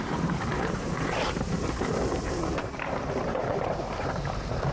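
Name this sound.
skateboard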